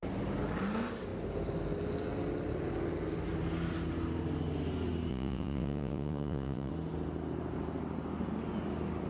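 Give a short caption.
Lifted pickup trucks driving past, their engines running and revving, with the engine note rising and falling.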